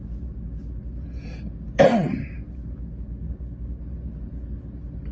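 A person coughs once, sharply, about one and a half seconds in, over a steady low hum.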